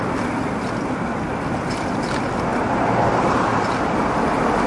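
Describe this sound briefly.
City street traffic noise: a steady wash of road noise, with passing motor vehicles swelling up and fading away several times.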